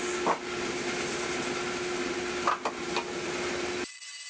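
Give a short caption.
Table saw running and cutting through small plywood boxes, the blade whining as the wood is pushed through, in several separate cuts.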